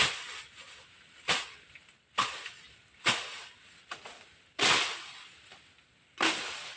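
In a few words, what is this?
machete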